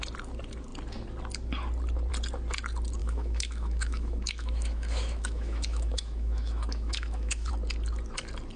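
Close-up eating sounds of spicy snails being picked from their shells by hand and eaten: a quick run of wet lip smacks, sucking and chewing clicks. A steady low hum underlies them and stops about seven and a half seconds in.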